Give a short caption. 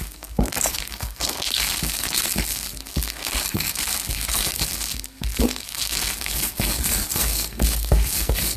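Bread dough being kneaded by hand on a silicone mat with soft butter worked into it: irregular wet squishing, sticky tearing as the dough is pulled apart, and soft thuds as it is pressed down, continuing without pause.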